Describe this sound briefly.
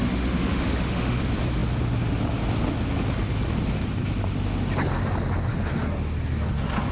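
Vehicle driving on a gravel road: the engine runs low and steady under road and tyre noise, with wind on the microphone.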